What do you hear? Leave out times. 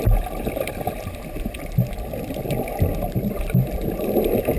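Muffled underwater sound of water moving and bubbling, with irregular low thumps from the snorkeler's swimming.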